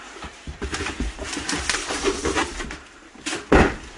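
Packing paper rustling as a cast iron waffle maker piece is unwrapped by hand, then one sharp knock near the end as the heavy piece is set down on a wooden hutch top.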